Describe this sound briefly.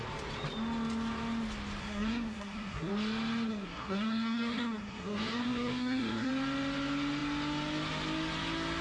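On-board sound of an enduro race car's engine at racing speed, heard inside the stripped-out cabin. The pitch climbs steadily along the straights and drops off into the turns, several times over.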